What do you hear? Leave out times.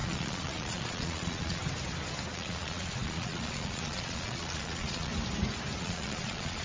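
Thunderstorm: steady heavy rain.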